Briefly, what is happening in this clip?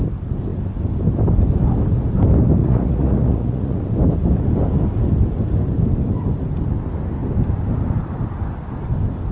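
Wind buffeting the camera's microphone: an uneven low rumble that swells and fades in gusts.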